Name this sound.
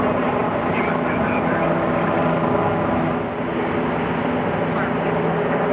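tow truck engine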